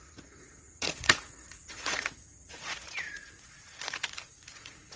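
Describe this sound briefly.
Palm fronds and dry leaves crackling and rustling in irregular bursts.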